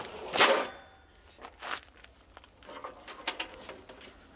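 Grill tray running out on long metal drawer slides, with a loud rasp about half a second in, then light clicks and knocks as the grill's lid is lifted open.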